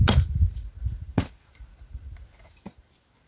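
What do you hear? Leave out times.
Hatchet chopping into wood to shape a mallet.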